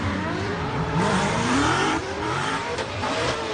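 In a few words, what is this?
car engine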